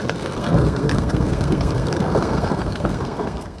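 A loud, long rumble of thunder that swells within the first second, holds, and eases off near the end.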